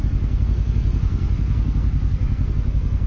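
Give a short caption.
Kawasaki Ninja 300's parallel-twin engine running at a steady low idle.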